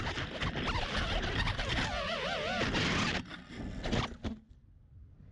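FPV quadcopter crashing into a tree: its propellers chop and clatter against the branches in a rapid run of knocks while the motor whine wavers up and down in pitch. After a last few knocks the motors cut out about four and a half seconds in.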